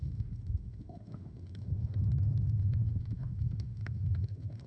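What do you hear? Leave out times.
Muffled underwater sound picked up by a submerged phone.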